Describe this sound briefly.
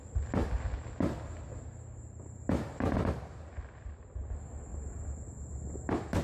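Aerial fireworks bursting overhead: sharp bangs in quick, irregular succession.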